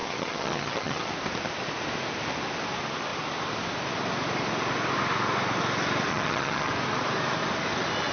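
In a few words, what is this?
ambient noise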